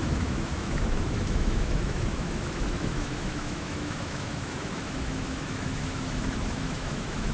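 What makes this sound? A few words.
thunderstorm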